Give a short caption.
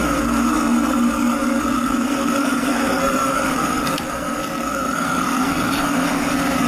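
Whisper 10-30i internal aquarium filters running: a steady motor hum under a rushing hiss.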